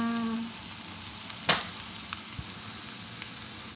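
Bitter gourd, egg and dried shrimp sizzling steadily as they stir-fry in a frying pan, with one sharp knock a little under two seconds in. The sound cuts off suddenly at the end.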